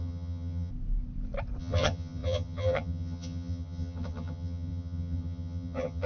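Short, high-pitched animal squeaks: four in quick succession about a second in, then three more near the end, over a steady low hum.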